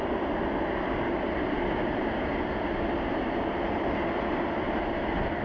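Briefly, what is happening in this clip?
Four Rolls-Royce Trent 900 jet engines of an Airbus A380 running at taxi power as the airliner turns onto the runway: a loud, steady jet noise that does not rise or fall.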